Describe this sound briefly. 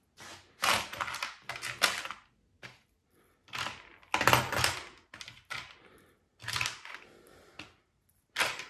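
Loose metal screws, bolts and washers clinking and rattling in a plastic tray as hands rummage through them.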